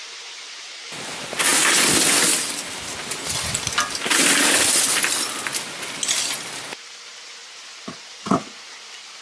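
Crackling and crunching of kindling and coal being stirred by hand in a forge fire, with two loud bursts. This stops suddenly, and two short knocks follow near the end, the second louder.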